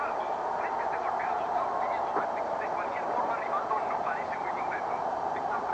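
Steady din of a large crowd, many voices blending together with no single voice standing out.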